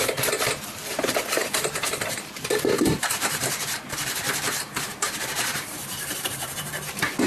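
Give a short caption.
Abrasive scouring pad scrubbing the bottom and sides of a stainless steel pot in uneven rasping strokes, working off grease and burnt-on deposits softened by a degreaser spray. A few sharp knocks come as the pot is turned.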